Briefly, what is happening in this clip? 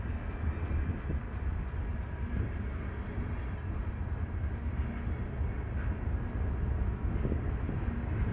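Freight cars of a CSX train rolling past close by: a steady rumble of steel wheels on rail with rapid repeated clicking as the wheels cross rail joints.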